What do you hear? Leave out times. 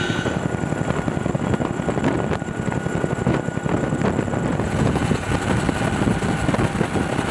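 CH-47 Chinook tandem-rotor helicopter running at a hover, its rotors and turbine engines making a loud, continuous noise.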